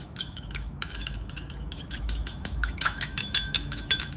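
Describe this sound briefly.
Metal spoon beating egg yolk and milk in a small glass bowl.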